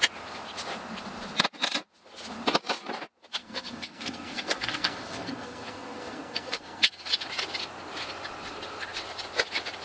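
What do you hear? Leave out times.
Vinyl J-channel trim being cut, handled and fitted with hand tools.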